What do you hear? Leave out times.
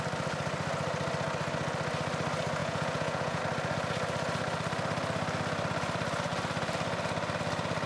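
The river raft's small engine running steadily at an even, fast putter.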